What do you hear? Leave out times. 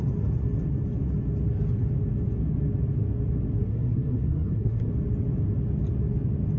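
Jet airliner's engines at takeoff power, heard from inside the cabin: a loud, steady low rumble with a held hum over it, through the takeoff and initial climb.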